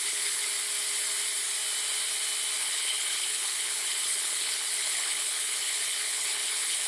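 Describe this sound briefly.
Belt grinder running steadily with a steel push-dagger blade held against the abrasive belt, grinding the bevels: a continuous hiss with a steady motor hum beneath it.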